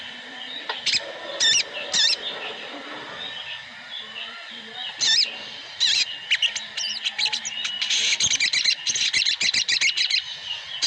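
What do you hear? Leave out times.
Brown-throated sunbirds (sogon) calling.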